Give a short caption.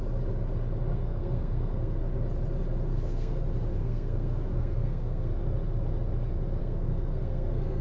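Volvo B9TL double-decker bus heard from on board: the diesel engine runs steadily under road and cabin rumble.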